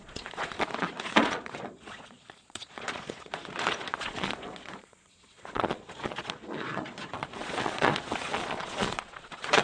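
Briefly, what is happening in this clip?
Nylon camping gear being handled: a duffel bag rummaged, a roll-top dry bag and a tarp pulled out, in irregular rustles and crinkles of fabric.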